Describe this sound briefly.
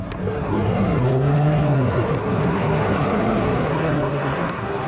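Street traffic noise.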